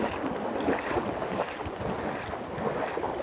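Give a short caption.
Footsteps wading through shallow floodwater in rubber boots, with a regular slosh and splash at each stride.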